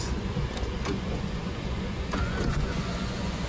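Steady cabin hum of the 2003 Pontiac Vibe's idling four-cylinder engine and running climate fan. About two seconds in, the electric moonroof motor starts with a faint whine as the moonroof slides open.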